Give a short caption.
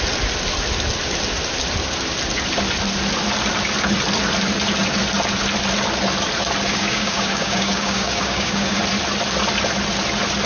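Heavy rain falling steadily, an even hiss of downpour.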